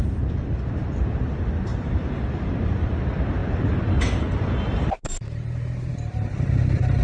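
Steady low rumbling and wind-like noise picked up by a phone filming the smoke cloud of a huge explosion. It cuts off suddenly about five seconds in, and a lower steady hum follows that grows louder near the end.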